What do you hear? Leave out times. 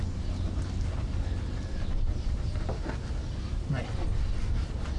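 An old bristle wash brush scrubbing soapy grime off a truck's chassis rails and bolts: an uneven scratchy rustle with a few faint knocks, over a steady low rumble.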